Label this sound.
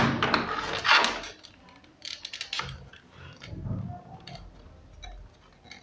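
monitor stand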